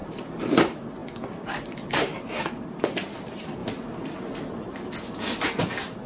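A taped cardboard shipping box being opened by hand: a small blade slitting the packing tape and the flaps being worked loose, heard as a string of short scrapes and crackles of tape and cardboard.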